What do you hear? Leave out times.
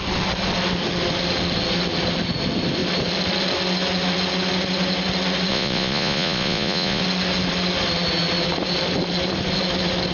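Darley Stinger multirotor drone's electric motors and propellers buzzing steadily as it lifts off and climbs, heard up close from the camera mounted on the aircraft. A steady low hum with higher whining tones over a rushing noise.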